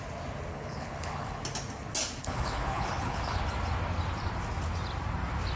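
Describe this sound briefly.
Outdoor background noise: a steady low rumble and hiss.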